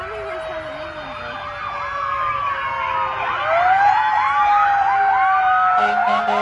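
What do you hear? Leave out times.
Emergency vehicle sirens sounding together as vehicles approach.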